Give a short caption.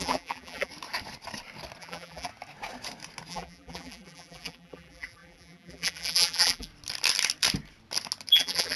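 Packaging being handled: a small cardboard box opened and a can badge taken out.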